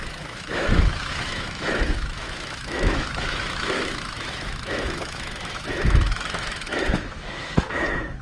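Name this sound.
breathing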